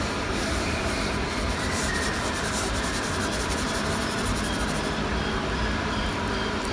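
Golden retriever puppy's paws faintly scratching and rustling on an artificial-turf mat, over a steady low hum.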